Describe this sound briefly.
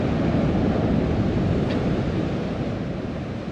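Ocean surf breaking and washing against a rocky shore.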